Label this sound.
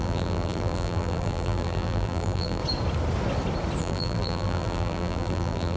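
tit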